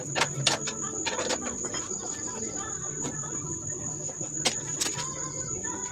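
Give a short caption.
Crickets chirping steadily.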